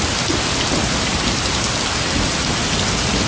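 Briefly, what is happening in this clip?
Heavy rain falling steadily, with thunder rumbling over it.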